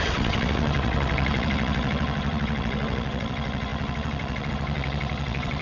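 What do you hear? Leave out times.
John Deere riding lawn tractor's engine being started with the key.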